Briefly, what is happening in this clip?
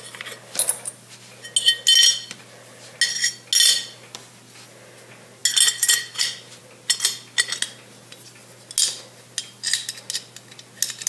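Irregular metallic clinks and clatter of a stainless steel square-tube part and small hand tools being handled and set down on a tile floor, sharp knocks with a short ringing tail coming in scattered groups.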